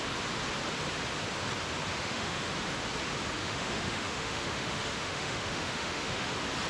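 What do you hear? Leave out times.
Flood-swollen creek in spate: a loud, steady rush of fast muddy water.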